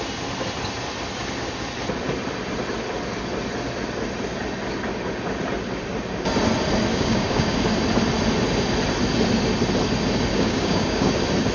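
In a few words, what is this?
train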